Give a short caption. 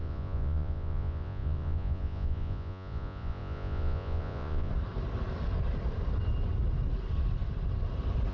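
Distant freight train's diesel locomotives droning steadily, with wind buffeting the microphone.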